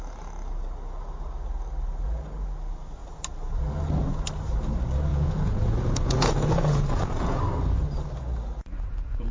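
Car engine and road rumble, loud and low, starting abruptly after a moment of silence. A few sharp clicks come in the middle, where the rumble is loudest, and there is a brief dropout near the end.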